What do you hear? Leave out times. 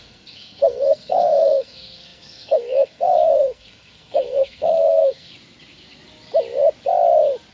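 Spotted dove cooing.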